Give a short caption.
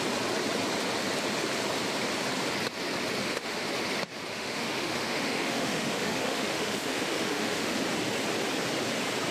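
Shallow rocky stream rushing steadily over small cascades.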